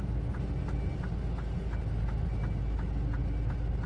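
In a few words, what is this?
truck engine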